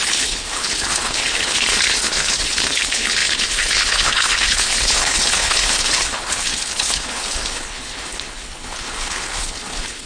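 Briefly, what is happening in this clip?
Kitchen tap running onto plantains and into a stainless steel sink as they are rubbed clean by hand: a steady splashing hiss that swells and eases.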